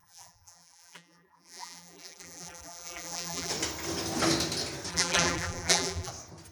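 Automatic sliding doors of a ShLZ EcoMaks elevator car closing: a sliding sound that builds over a few seconds, with a couple of knocks as the panels come together.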